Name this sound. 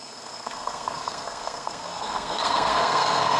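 truck engine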